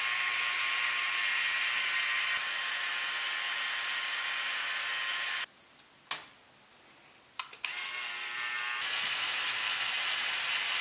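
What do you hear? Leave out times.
Plastic LEGO Technic gear train of the 42082 crane whirring steadily as its functions are driven.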